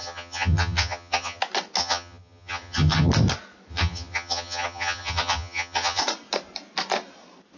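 Typing on a computer keyboard: a fast, irregular run of key clicks with a couple of duller thumps among them, stopping about seven seconds in.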